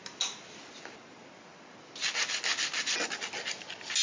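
A hand nail file rubbed back and forth across fingernails in quick, even strokes, about seven a second, starting about halfway in.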